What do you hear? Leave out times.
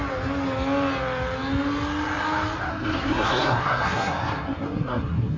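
Spinning car's engine held at high revs while its rear tyres spin in smoke, the pitch wavering as the throttle is worked.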